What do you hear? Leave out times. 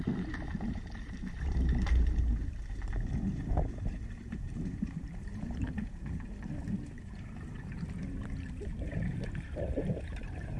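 Underwater sound picked up through a camera housing.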